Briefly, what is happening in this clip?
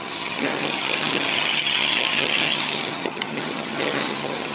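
Hong Kong double-decker tram running, heard from the top deck: a steady rumble of the car and its wheels on the street rails.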